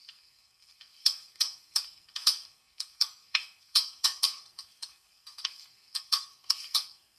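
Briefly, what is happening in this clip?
Metal spoon scraping and clinking against a stainless steel bowl while stirring melting chocolate. The strokes come in runs of quick scrapes.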